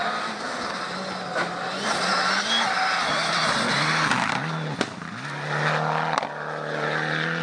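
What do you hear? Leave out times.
Rally cars at full throttle on a snowy forest stage, engine pitch climbing and dropping with gear changes as they come past. There are two passes.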